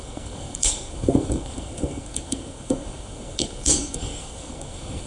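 Plastic VEX Robotics standoffs and pins snapping into the holes of plastic beams as the two halves of the catapult frame are pressed together: two sharp clicks about three seconds apart, with fainter knocks of plastic parts being handled between them.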